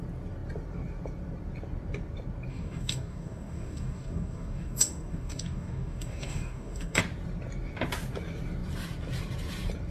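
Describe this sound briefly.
A person chewing burger and fries with the mouth closed, with soft wet mouth sounds and a few sharp clicks, over a steady low hum.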